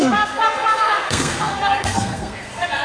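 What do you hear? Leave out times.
Volleyball being struck and bouncing in a gym: a few sharp smacks.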